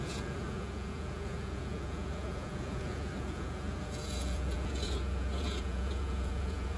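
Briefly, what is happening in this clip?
Asphalt finisher's diesel engine running steadily with a low hum and machinery noise.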